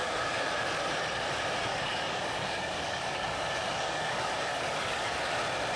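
Freight train of covered grain hopper wagons passing close at speed: a loud, steady noise of wheels running on the rails, with a steady whine in it.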